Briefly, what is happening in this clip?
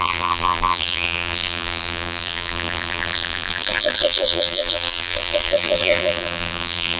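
Nature ambience of frogs, birds and insects.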